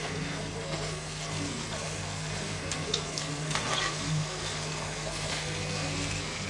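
Potatoes, onions and green masala sizzling in hot oil in an enamelled cast-iron pot, with a metal spatula stirring and scraping against the pot, giving a few short clicks about three to four seconds in.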